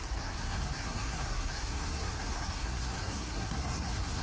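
Jaguar XF Sport Brake's engine idling steadily, a low even hum heard from inside the cabin.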